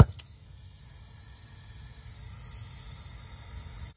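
Oxy-acetylene brazing torch with a rosebud tip burning with a steady hiss that grows slightly louder, after two sharp clicks near the start. The hiss cuts off abruptly near the end.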